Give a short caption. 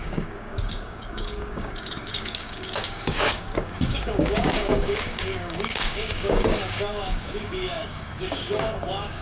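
Hands tearing the plastic wrap off an Upper Deck The Cup hockey box and handling its metal tin. Crinkling and tearing wrapper with many sharp, irregular clicks and knocks.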